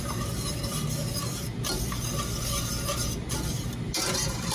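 Wire whisk stirring a thick, creamy sauce in a stainless steel skillet, a soft steady swishing, with two sharp clinks of the whisk against the pan near the end.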